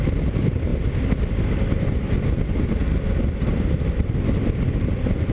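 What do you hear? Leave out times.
Motorcycle engine running on the move under heavy wind and road noise.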